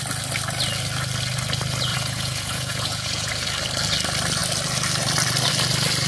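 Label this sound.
pouring water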